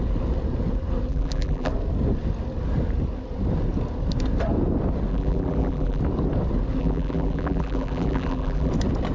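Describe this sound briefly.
Wind buffeting the microphone of a GoPro on a moving mountain bike: a steady low rumble, with a few sharp clicks and rattles from the bike.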